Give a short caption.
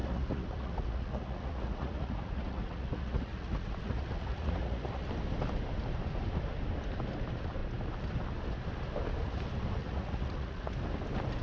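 Steady low rumble and rushing noise of a 2020 Toyota 4Runner TRD Off Road driving along a rough dirt trail, with scattered small knocks from the tyres and suspension on the uneven ground.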